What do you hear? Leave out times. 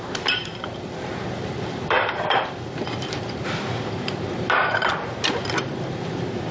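Dishes and plates clinking and knocking as a restaurant order is set down on a table: about a dozen separate clinks, some with a short ring, coming in small clusters over a faint steady background.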